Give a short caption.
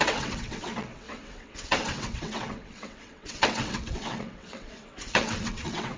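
Richpeace surgical mask production line running.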